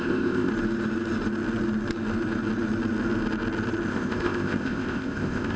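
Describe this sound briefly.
Horizontal band sawmill running steadily while its blade resaws an old reclaimed barn timber lengthwise: a continuous machine drone with steady humming tones and the hiss of the cut.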